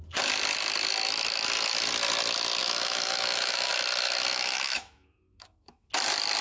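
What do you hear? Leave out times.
Kobalt X.T.R. 24V brushless impact driver running on high, driving long fasteners one after another in a timed test.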